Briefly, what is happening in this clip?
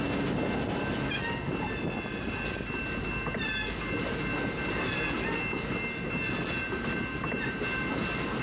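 A commuter train of bi-level passenger coaches rolls past close by: a continuous rumble of steel wheels on rail, with scattered clacks over the rail joints. A level-crossing bell rings steadily over it throughout.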